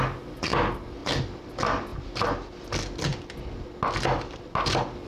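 Chef's knife chopping celery stalks on a wooden cutting board: a steady series of sharp knocks, roughly two a second, with a brief pause near the end.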